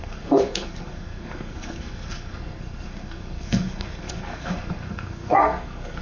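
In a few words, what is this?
puppy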